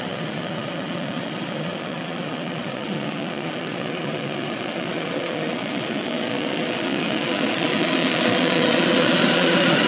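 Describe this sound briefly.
Alstom Class 390 Pendolino electric train moving past along the platform.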